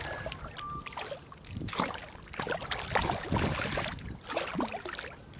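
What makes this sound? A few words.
fish splashing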